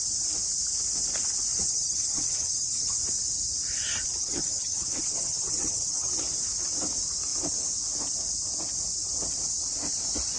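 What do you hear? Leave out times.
Insect chorus giving a steady, high-pitched chirring drone, with faint scattered clicks beneath it.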